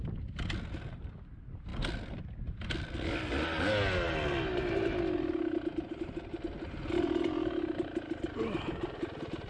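Dirt bike engine revving up about three seconds in, its pitch climbing and then held high and fairly steady while the bike pushes through tall grass. Knocks and rattles from the bike come before the engine picks up.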